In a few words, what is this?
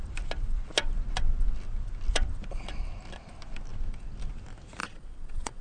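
clicks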